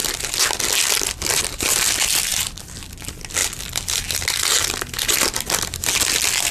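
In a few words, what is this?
card pack wrapper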